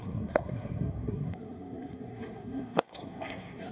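Sharp leather pops of a hard-thrown baseball smacking into a catcher's mitt: one just after the start and another about three seconds in.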